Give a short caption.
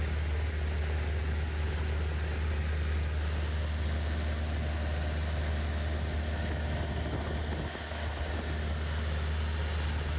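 Cessna 172's piston engine and propeller droning steadily in cruise flight, heard from inside the cockpit as a loud, even low hum.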